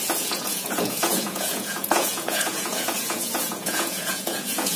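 White sesame seeds sizzling in hot oil in a non-stick kadhai, with many small pops, while a wooden spatula stirs and scrapes them around the pan: the sesame tadka being roasted toward golden brown.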